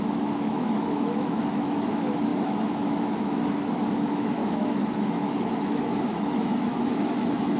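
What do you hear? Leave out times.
WAP-7 electric locomotive pulling slowly out of the station past the listener, with a loud, steady hum.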